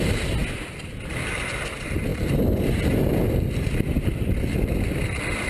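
Wind rushing over the microphone of a skier's body-worn camera during a downhill run on touring skis, mixed with the skis sliding over snow. The rush eases a little about half a second in, then builds again.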